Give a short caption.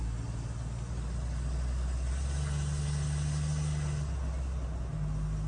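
Engine and drivetrain of a 1975 AM General DJ5-D postal Jeep running while driving, heard from inside the cab.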